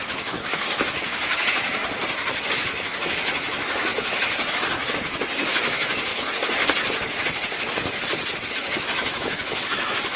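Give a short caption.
Carriages of a train hauled by the A1 Pacific steam locomotive Tornado, running at speed and heard from an open window: a steady rush of wind with wheel and rail noise.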